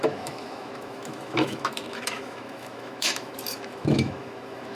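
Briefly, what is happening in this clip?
Cutting nippers snipping side-dot rods off at the edge of a guitar fretboard: a series of sharp, irregular clicks.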